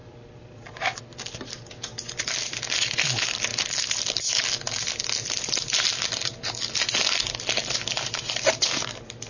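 Foil Yu-Gi-Oh booster pack wrapper crinkling densely as it is handled and torn open by hand. It starts about one and a half seconds in and stops shortly before the end.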